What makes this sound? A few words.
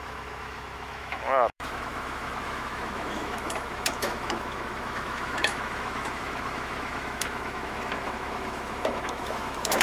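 chain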